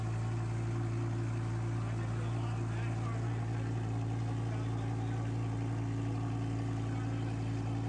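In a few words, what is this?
car engine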